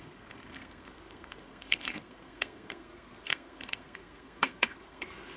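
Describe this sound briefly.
Thin plastic slime tub and its lid being handled and pried open.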